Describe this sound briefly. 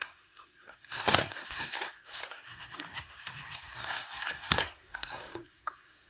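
Close-up crunching and chewing of a hard, chalk-like clay stick.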